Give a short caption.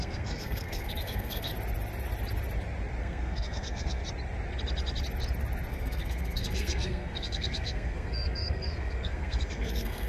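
Vinous-throated parrotbills chattering.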